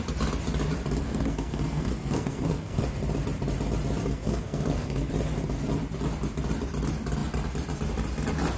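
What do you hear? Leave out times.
Carbureted V8 of a modified race car idling loud and steady, with a deep low rumble, just after a cold start out of storage.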